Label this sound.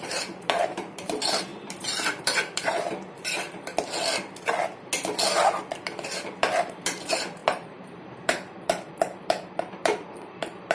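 ladle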